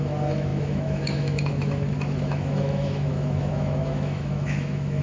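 Light metallic clicks from an adjustable wrench working the terminal nuts on a Toyota Great Corolla distributor, clustered between about one and three seconds in, over a steady low hum.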